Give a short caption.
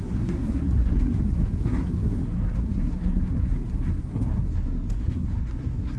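Glider rolling over a grass airfield: a low rumble of the landing wheel and airframe on the rough ground with rushing air, slowly easing off as it slows.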